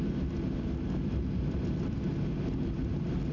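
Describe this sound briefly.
Steady low cabin rumble inside a Boeing 737-800 taxiing, its CFM56 jet engines at taxi power, with a faint steady whine above the rumble.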